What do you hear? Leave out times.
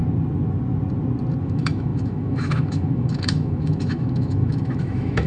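Small metallic clicks and scrapes of a precision screwdriver and tiny screws against a steel drive caddy as a screw is driven to mount a 2.5-inch SATA SSD.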